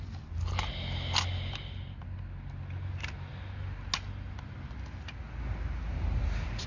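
A few sharp plastic clicks and knocks from a toy car-carrier truck and its die-cast cars being handled, over a steady low rumble.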